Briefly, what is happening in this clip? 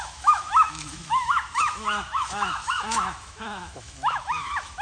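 Animal calls.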